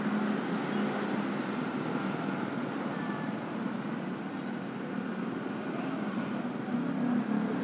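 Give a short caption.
Street traffic of motor scooters and cars passing, engines running steadily.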